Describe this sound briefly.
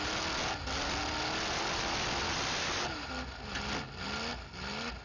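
Demolition derby car engine revving hard through open header pipes, again and again in short rising surges. Sharp bangs of metal car bodies colliding come through it.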